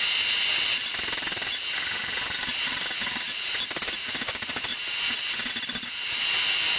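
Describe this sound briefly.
Hand hammer striking hot 5160 steel on an anvil, in two runs of blows.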